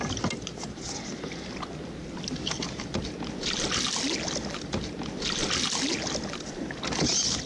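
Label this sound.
fish splashing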